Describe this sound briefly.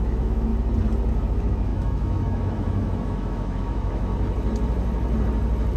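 Heard from inside the car: a rubber-tyred automated airport people mover running along its elevated guideway, with a steady low rumble from the wheels and running gear.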